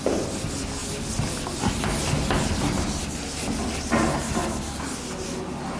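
Whiteboard eraser rubbing over a whiteboard, wiping off marker writing in faint, repeated scrubbing strokes.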